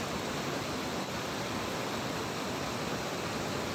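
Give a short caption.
Fast, muddy floodwater rushing across a road, a steady even rushing noise.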